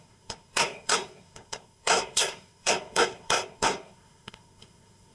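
Steel body hammer striking the thin stamped sheet steel of a 1943 Willys MB Jeep grill against a hand-held dolly: about eight sharp metallic taps with a short ring, the strikes stopping about three and a half seconds in. The hammer-and-dolly work is straightening a crease in the side of the grill.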